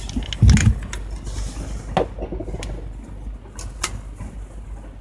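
A metal film SLR, a Canon F-1, being handled: a dull knock under a second in, then two sharp clicks about two and four seconds in.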